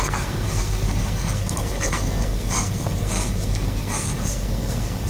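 Pen scratching on paper in many short, irregular strokes while writing a word and ruling lines across a drawing.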